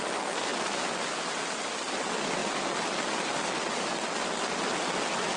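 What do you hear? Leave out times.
Heavy rain falling on a river's surface, a steady, even hiss.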